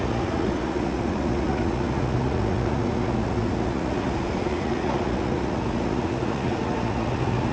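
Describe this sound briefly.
Meitetsu 2200 series electric train pulling out: a steady hum while it stands.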